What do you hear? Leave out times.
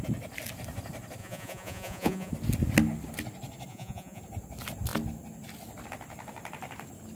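A dog panting with its tongue out, steady open-mouthed breathing.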